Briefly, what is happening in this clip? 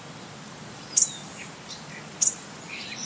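Birdsong.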